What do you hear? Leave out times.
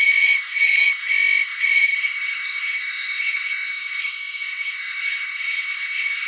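Router on a router table starting up and running with a steady high whine while its bearing-guided trim bit cuts a slot in wood.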